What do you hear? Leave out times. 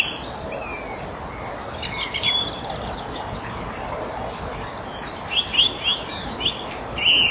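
Bird chirping in short, high, falling notes, picked up by a nest-box camera microphone over a steady hiss.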